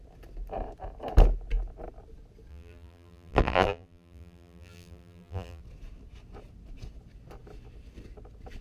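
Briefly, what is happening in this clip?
Hand tools and metal engine parts knocking, clinking and scraping during bench disassembly of a 1985 Kawasaki KX125 two-stroke engine.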